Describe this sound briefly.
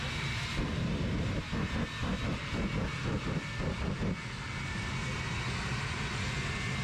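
Jet truck's jet engine running loud in afterburner, a continuous rushing noise over a steady low hum.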